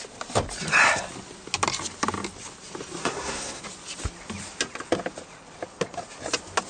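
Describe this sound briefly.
Plastic dashboard trim of a Toyota Camry being pried loose with a trim tool.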